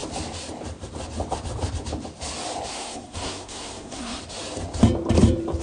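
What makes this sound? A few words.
wiping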